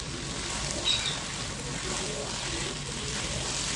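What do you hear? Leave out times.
Potatoes and eggs sizzling in a nonstick frying pan as the eggs cook, a low steady sizzle while a spatula gently mixes them.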